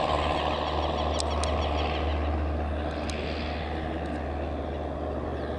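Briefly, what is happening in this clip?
Light single-engine propeller aircraft at takeoff power, its engine and propeller drone fading steadily as it climbs away.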